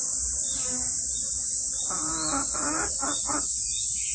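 Silkie chickens clucking, a few short calls bunched together in the middle, over a steady high-pitched hiss.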